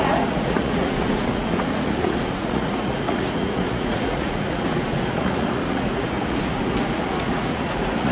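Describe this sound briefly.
Railway platform ambience beside a standing Nightjet sleeper train: a steady high-pitched whine and a lower on-and-off hum from the coaches, with scattered light clicks and a murmur of voices.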